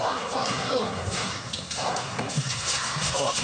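Bobsleigh crew talking among themselves in the outrun, voices faint and broken, with knocking footsteps of their spiked shoes on the ice.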